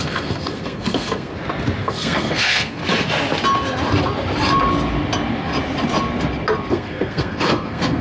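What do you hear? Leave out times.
Irregular rubbing and scraping with occasional knocks as a diesel heater's heat-wrapped exhaust pipe is handled and fitted up against a van's underbody.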